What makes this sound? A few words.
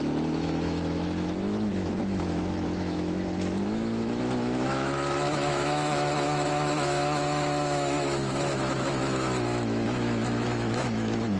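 motorcycle engine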